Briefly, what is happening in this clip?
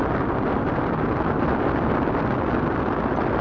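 Steady rushing noise inside a car's cabin as the car creeps forward at low speed, the engine running underneath, with no breaks or sudden sounds.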